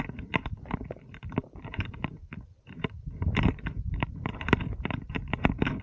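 Footsteps crunching and scraping on loose stones and rocky scree during a steep downhill scramble: an irregular run of gritty crunches and clicks, with a few sharper stone clicks, over a low rumble.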